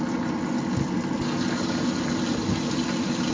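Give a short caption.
Light clicks and taps of a spoon working flour on a metal tray.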